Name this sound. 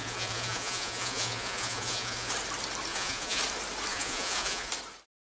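rain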